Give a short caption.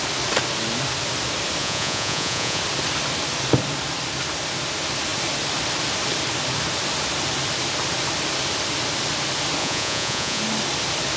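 Steady rushing water, the even roar of a waterfall or fast river, with a few faint knocks.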